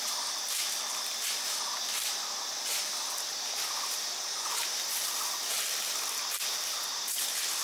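Footsteps crunching irregularly on dry leaf litter and twigs, with one sharper snap late on, over a steady high insect drone.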